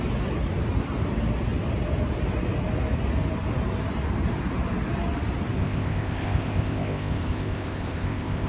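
Steady city traffic noise from cars and other vehicles on a wide road intersection, with no single vehicle standing out.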